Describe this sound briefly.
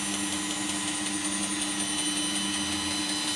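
Hammer N3800 bandsaw with its 2 hp motor running, its blade cutting through a block of wood at an angle, a steady hum under a strong cutting hiss.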